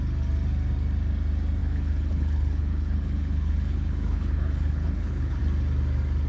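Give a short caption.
ATV engine running steadily at low speed: a low, even drone that changes little.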